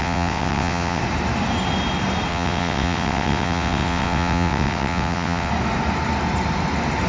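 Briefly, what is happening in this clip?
Indian Railways electric locomotive running slowly past, a steady hum and whir that grows slightly louder as it draws closer.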